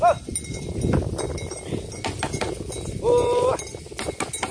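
Sheep bleating: a short call just after the start and a longer, steady call about three seconds in, among scattered clicks and knocks.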